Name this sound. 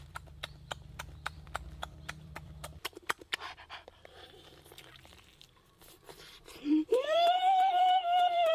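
eating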